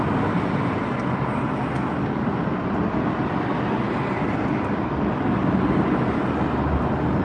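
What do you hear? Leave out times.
Steady hum and hiss of a car cabin.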